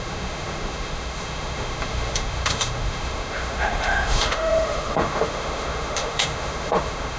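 Scattered metal clicks and knocks from a trim router being handled while its profile bit is fitted and its base clamped on, the sharpest about five and seven seconds in. A rooster crows faintly about four seconds in.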